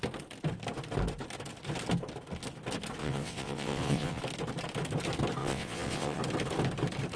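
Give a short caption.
Hail and heavy rain pelting a car's roof and windshield, heard from inside the cabin.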